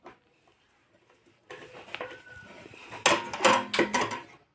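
Screwdriver tightening a screw into a mounting board: scraping and clicking of metal, quiet at first, then a run of sharp clicks and knocks about three seconds in.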